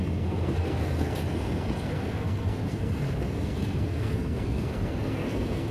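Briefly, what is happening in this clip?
Norfolk Southern double-stack intermodal train rolling past: the steady rumble of steel wheels on rail under the container well cars, with occasional clacks of wheels over rail joints.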